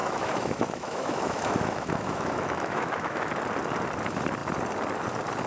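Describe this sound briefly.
Engine of a narrow wooden river boat running steadily under way, a loud continuous drone mixed with the rush of water and wind.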